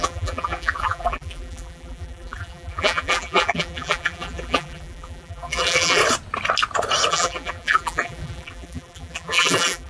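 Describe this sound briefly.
Close-up eating sounds: a person chewing mouthfuls of tteokguk (rice cake soup), with small clicks of a metal spoon against a ceramic bowl and about six louder short bursts spread through.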